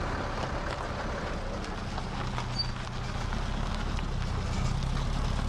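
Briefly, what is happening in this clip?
Volkswagen-powered Bugatti car driving on the road: steady engine and road rumble.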